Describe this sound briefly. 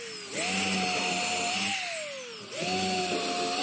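Handheld electric drill boring holes into pine boards in short runs.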